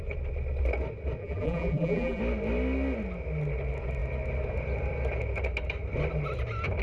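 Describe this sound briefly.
Polaris RZR side-by-side engine running under throttle, heard from the cab.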